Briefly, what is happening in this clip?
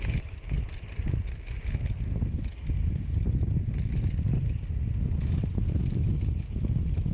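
Wind buffeting the microphone while riding a rough forest trail, with a steady low rumble and frequent rattles and knocks.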